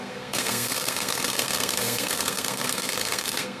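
Solid-state Tesla coil discharging in continuous (non-staccato) mode: a harsh, crackling hiss that starts about half a second in, holds steady for about three seconds and cuts off suddenly.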